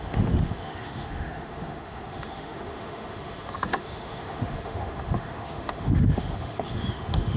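Outdoor hillside ambience: insects and birds chirping over a steady faint hum, with a few sharp clicks. Gusts of wind buffet the microphone about half a second in and around six seconds in, building again near the end.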